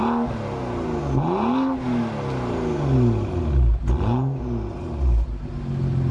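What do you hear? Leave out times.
BMW 640i Gran Coupe's turbocharged 3.0-litre straight-six, heard through a HE'ART aftermarket exhaust, revved in a string of quick throttle blips, each note rising and falling back.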